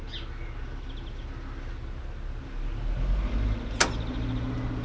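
Valtra T174's 7.4-litre six-cylinder diesel engine running steadily; about two and a half seconds in its low hum grows louder and heavier. A single sharp click comes a second later.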